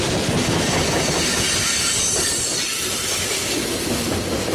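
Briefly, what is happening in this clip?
Freight cars rolling past: covered hoppers, tank cars and gondolas rumble by steadily, steel wheels clacking over the rail joints, with a thin high wheel squeal at times.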